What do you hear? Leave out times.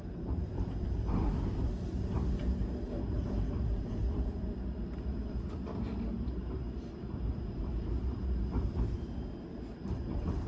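Streetcar running along a city street, heard from inside the car: a steady low rumble of wheels and motor, with a faint steady high whine and scattered clicks and rattles.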